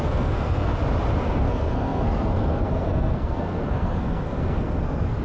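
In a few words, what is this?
vehicle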